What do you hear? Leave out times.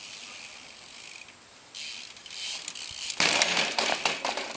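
BMX bike rolling on asphalt with its rear hub ticking.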